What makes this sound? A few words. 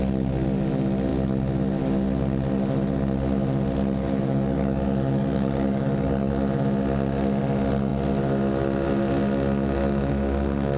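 aircraft engine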